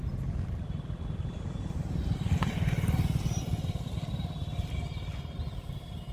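Passenger multiple-unit train rumbling along the track as it pulls away. A motorcycle passes close by, loudest about two and a half seconds in, and the sound fades toward the end.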